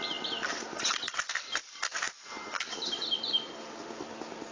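Small songbird chirping outdoors in short repeated phrases, heard near the start, again around the middle and near the end. Several sharp clicks or knocks come in between.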